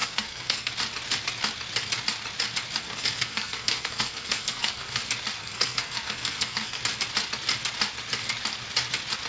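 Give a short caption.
Lego Technic mechanism running under motor power: plastic gears and beams clatter rapidly over a steady low motor hum.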